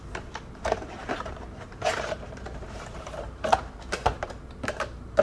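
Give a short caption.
A small cardboard box being opened and handled by hand: scattered light taps and clicks of the flaps and box against the bench.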